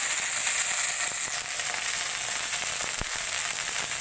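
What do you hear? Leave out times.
Cut okra sizzling in hot oil in a steel kadhai, a steady hiss that eases slowly.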